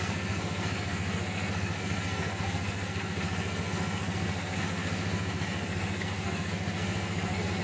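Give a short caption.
Band sawmill running steadily while its blade cuts lengthwise through an old, barkless teak log. The steady machine drone holds unchanged throughout.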